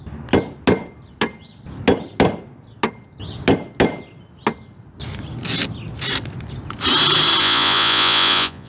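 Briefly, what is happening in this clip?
About a dozen sharp, ringing metal taps, a hammer striking the steel rail to mark a hole.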